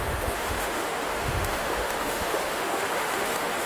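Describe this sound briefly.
Stream water rushing steadily over a shallow, rocky bed.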